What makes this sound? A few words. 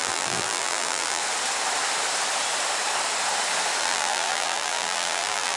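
sea waves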